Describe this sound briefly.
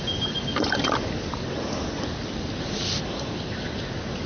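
Insects droning steadily in one high, unbroken tone.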